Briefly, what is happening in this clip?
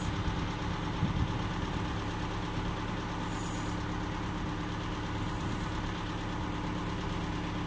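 Engine running steadily at idle, driving the hydraulics of a Forester FC-67 timber crane as it swings a hanging load.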